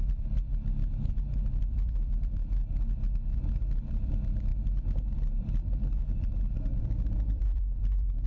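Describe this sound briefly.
ATV engine running steadily as it rides along a dirt trail, with a heavy low rumble throughout.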